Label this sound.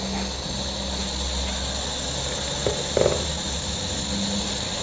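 hum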